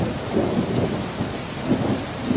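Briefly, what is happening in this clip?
Steady rain falling.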